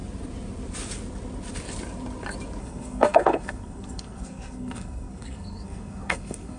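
A quick run of three or four sharp knocks a little past three seconds in, then one more lighter knock past six seconds, among a few faint ticks.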